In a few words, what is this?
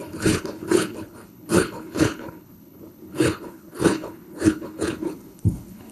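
scissors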